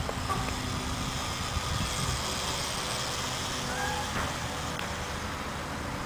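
The small motor and propeller of a radio-controlled kite-plane flying overhead, a faint steady buzzing whine, with a single click about four and a half seconds in.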